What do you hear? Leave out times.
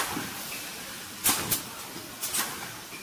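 Fully automatic servo-driven screen printing machine running through its print cycle.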